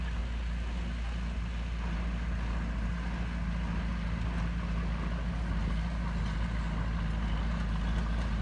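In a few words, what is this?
bulldozer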